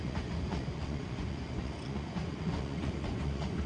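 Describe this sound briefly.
Two coupled Class 350 Siemens Desiro electric multiple units pulling out of the station, a steady rumble of wheels on rail as the carriages roll past.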